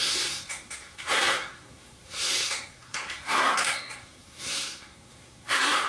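A man breathing audibly in and out through his mouth while doing slow squats holding a resistance band. There are six soft breaths, about one a second, and every second one is louder.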